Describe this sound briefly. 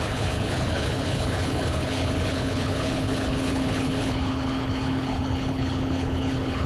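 Coffed SR5 5 kg coffee roaster running, a steady mechanical drone of its fans and motors with a low hum.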